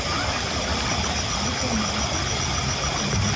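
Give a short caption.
Night insects chirping steadily at a high pitch.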